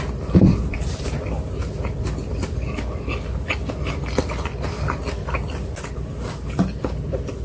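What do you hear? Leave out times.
A person chewing raw yellowtail amberjack (hiramasa) sashimi.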